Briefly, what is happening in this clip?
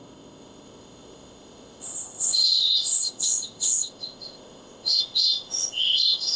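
A small songbird singing faintly.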